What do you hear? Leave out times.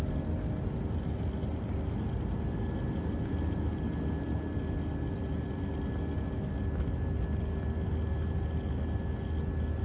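Airbus A319 airliner in motion: steady low noise from its jet engines and the rushing air, with a few steady whining tones above it.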